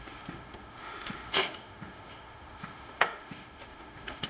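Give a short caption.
Small metallic clicks and clinks as the brake pads and pad pin are worked out of a motorcycle's rear brake caliper by hand, coming irregularly with a few sharper knocks.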